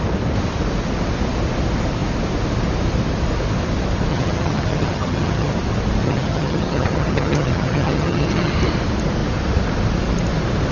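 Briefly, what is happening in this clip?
Steady rush of stream water spilling through a beaver dam.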